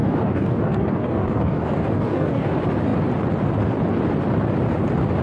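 Steady, loud wind buffeting the microphone of a moving vehicle, with a rumble of road and engine noise underneath.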